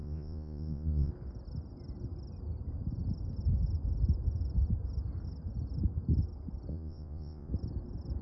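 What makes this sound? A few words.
insect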